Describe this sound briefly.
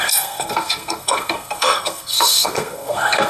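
Irregular metallic clicks and clinks as the mower's electric PTO clutch and its steel mounting bracket are shifted and fitted by hand, with bolts and parts knocking against each other.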